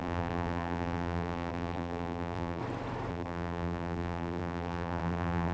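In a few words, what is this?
motor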